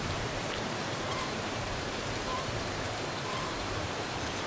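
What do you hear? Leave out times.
A large pack of mountain bikes riding past on a paved road: a steady rush of tyres and chains.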